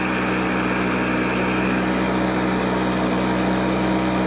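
Flymo petrol hover mower's Tecumseh two-stroke engine running steadily at speed, being given a warm-up run before the revs are brought down.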